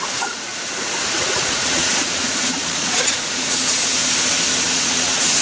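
Car assembly-line machinery: a steady hiss of factory noise, with a low steady hum that sets in about one and a half seconds in and a few light clicks.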